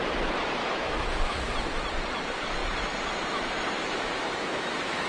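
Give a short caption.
Outdoor rushing of wind and water, loud with low wind rumble on the microphone.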